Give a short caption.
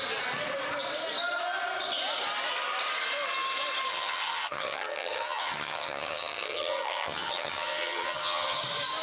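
Basketball game sound in a gym: overlapping, unintelligible voices of players and spectators, with the ball bouncing on the hardwood court.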